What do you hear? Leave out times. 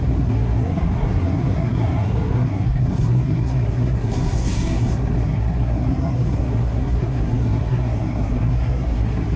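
An engine runs steadily with a low rumble as the vehicle creeps along.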